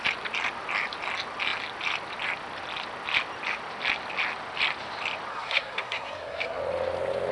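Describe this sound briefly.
Javelina drinking from a water bowl.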